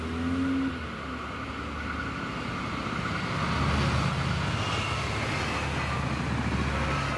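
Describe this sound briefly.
Small hatchback's engine pulling away and accelerating.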